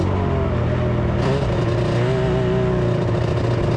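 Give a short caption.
Off-road vehicle's engine running steadily while driving over sand dunes.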